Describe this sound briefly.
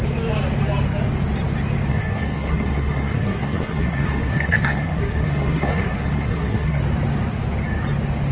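Steady low mechanical hum with faint, indistinct voices over it.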